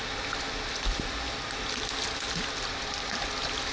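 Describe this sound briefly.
Shallow stream water rushing steadily over a riffle, with a low wind rumble on the microphone.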